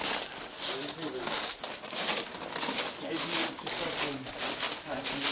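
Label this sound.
footsteps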